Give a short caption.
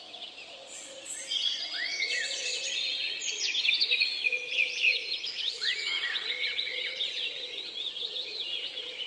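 Many birds chirping and calling together in a dense, continuous chorus of short, quick calls.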